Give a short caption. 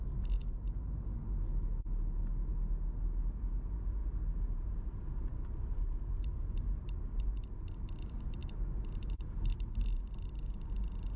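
Car driving on city streets, heard from inside the cabin: a steady low rumble of engine and tyres with a faint steady whine.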